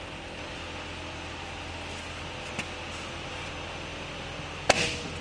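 A steady background hum, then one sharp metallic hammer strike with a short ring about four and a half seconds in: a ratchet-strap 'redneck slide hammer' jerking at an axle cup rusted fast in a UTV's front differential.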